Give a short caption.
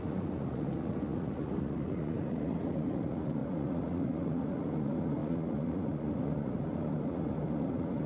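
Steady cabin noise of a Boeing 757-28A in flight, the drone of its two Rolls-Royce RB211 engines and the airflow over the fuselage, heard from a window seat.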